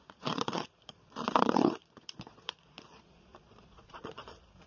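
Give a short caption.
Clear packing tape being cut and pulled off a cardboard shipping box and the box opened: irregular bursts of tearing, scraping and crinkling.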